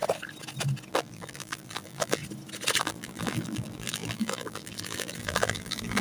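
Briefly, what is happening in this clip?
Hands kneading a moist dough of crushed biscuit and tempe into fishing bait, a run of irregular squishing and crackling sounds.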